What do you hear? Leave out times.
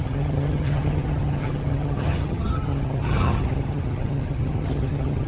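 Steady low engine drone, even and unchanging.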